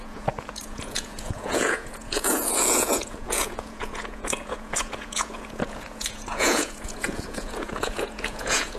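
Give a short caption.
Close-miked eating: irregular bites and chewing as a person tears into and eats a piece of sauce-glazed braised meat, with a few louder bites. A steady low hum runs underneath.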